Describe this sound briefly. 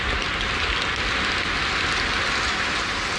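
Waves washing on a beach: a steady rushing hiss with faint crackles, slowly growing brighter.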